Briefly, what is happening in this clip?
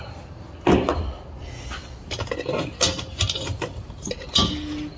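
Scattered clicks, taps and knocks of tools, wires and parts being handled on a workbench.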